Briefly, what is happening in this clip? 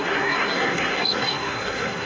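John Deere 4052R compact tractor's diesel engine working under load, its pitch rising and falling as it pushes and box-blades asphalt millings. A few sharp clanks and crunches from the blade and material come through over the engine.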